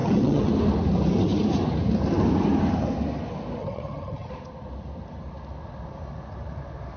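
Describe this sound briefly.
Tram passing close by on its rails.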